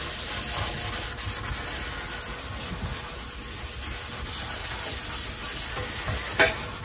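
Hand scrubbing a soapy stainless steel sink basin: a continuous rasping rub of many quick strokes, with one sharp knock near the end.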